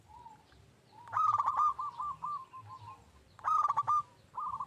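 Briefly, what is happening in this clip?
A local perkutut (zebra dove) singing over and over.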